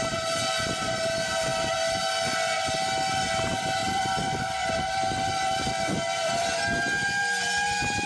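Train air horn held in one long blast, several tones sounding together, over the rumble of the train running; the horn cuts off near the end.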